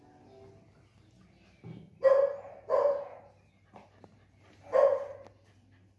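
Small dog barking: two short barks about two seconds in, close together, and a third about four and a half seconds in.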